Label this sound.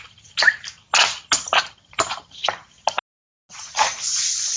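clicks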